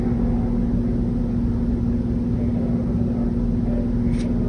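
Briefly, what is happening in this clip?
A steady hum: one constant low tone over a low rumble, unchanging throughout.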